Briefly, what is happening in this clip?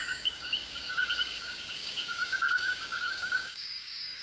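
Chirping insects such as crickets: after a soft hiss, several pulsing trills at different pitches build up and overlap.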